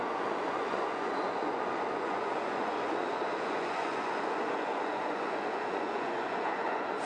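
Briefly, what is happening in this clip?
New York City Subway C train pulling out of an underground station and running off down the tunnel.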